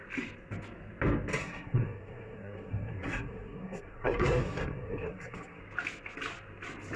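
A stainless steel cooking pot knocking and clattering against a stainless steel sink as it is tipped and handled, a few separate knocks with the loudest about four and a half seconds in and lighter clicks after it. The pot is being emptied and refilled to rinse boiled mutton.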